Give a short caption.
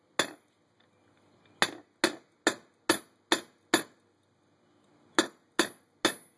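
Hammer striking a steel socket set on a U-joint bearing cap in a Jeep JK Rubicon front axle shaft yoke, driving the cap out. About fourteen sharp metal-on-metal blows in three runs of three, seven and four, several leaving a short high ring.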